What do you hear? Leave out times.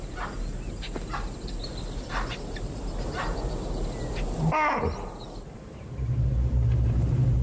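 Baboon alarm barks: a string of short sharp calls.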